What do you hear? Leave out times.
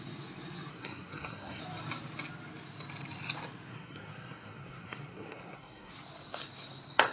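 A paperback book being handled and its pages turned.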